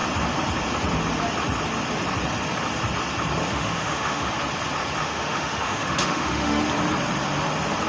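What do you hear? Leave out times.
Car engine running in gear, spinning a jacked-up front wheel.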